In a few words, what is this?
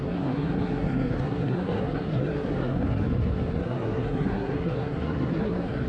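rumble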